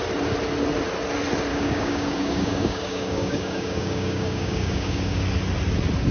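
Tour boat's engine running steadily, a constant hum under a rushing haze. Its note shifts slightly about two and a half seconds in, and it grows louder toward the end.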